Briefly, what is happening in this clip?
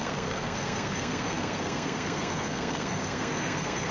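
Fighter jet engines running at high power: a loud, steady roar with a thin high whine over it.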